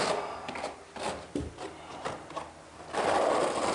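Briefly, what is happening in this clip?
Steel tile trowel scraping and spreading thinset mortar across a flat bench surface in quick, irregular strokes.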